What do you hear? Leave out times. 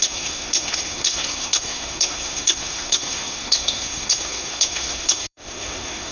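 Hot oil sizzling steadily as a rose-shaped puri deep-fries in a kadhai.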